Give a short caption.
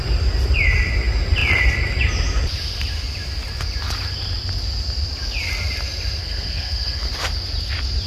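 Tree-canopy ambience: a steady high-pitched insect drone.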